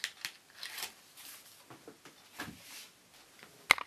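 Gold Bicycle playing cards and their cardboard tuck box being handled, the deck slid into the box with soft scattered scrapes and small clicks, and one sharp click near the end.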